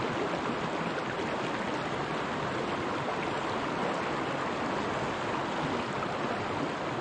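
Fast, shallow trout stream rushing over rocks and ledges, a steady even rush of whitewater close by.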